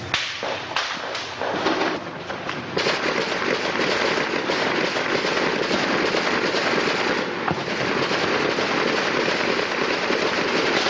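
Gunfire: a quick run of sharp cracks about half a second in, then a dense, continuous crackle of shooting that lasts until near the end.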